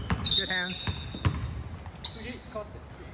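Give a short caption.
Basketball game in a gym: a ball bouncing on the hardwood floor, sneakers squeaking in short bursts, and players calling out, all echoing in the large hall.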